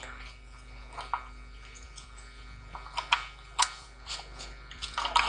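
Irregular clicks, taps and light knocks of a bare laptop motherboard being handled and turned over on a foam mat, the loudest cluster coming a little over halfway through, over a steady low hum. The sound cuts off suddenly near the end.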